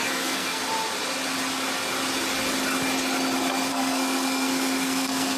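Many robot vacuum cleaners running at once, making a steady whirring of motors and brushes. A steady low hum in it grows louder about two seconds in.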